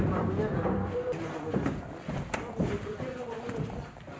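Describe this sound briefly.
Everlast boxing gloves striking focus mitts: a few sharp smacks spread through, with voices in the background.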